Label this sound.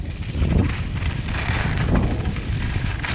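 skis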